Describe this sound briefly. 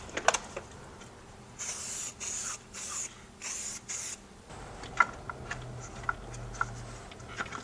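A few light clicks and rustles of gloved hands fitting a rubber intake boot.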